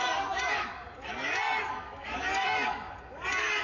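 Crowd of fans shouting and cheering in rhythmic swells, about one a second.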